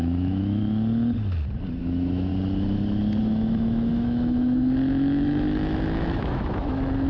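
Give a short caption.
Triumph Tiger 800's 800 cc inline-three running through a decatted Lextek VP1 exhaust, accelerating under load on the road. The engine note climbs and falls back several times, as at gear changes, over a steady hiss of wind and wet-road spray.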